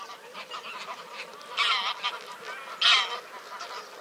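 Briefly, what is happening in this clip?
A flock of Canada and greylag geese honking on the water.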